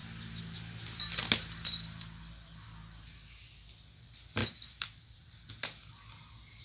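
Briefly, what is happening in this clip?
Two cats play-fighting on a mattress.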